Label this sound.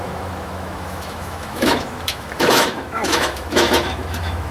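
hand tools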